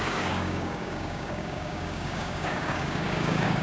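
Sumitomo 265 crawler excavator's diesel engine working hard as the machine struggles to crawl through soft, sticky mud. It runs steadily and grows louder about three seconds in.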